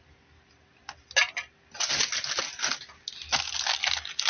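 A few light clicks, then from about two seconds in plastic packaging crinkling and rustling as it is handled, with a short pause partway through.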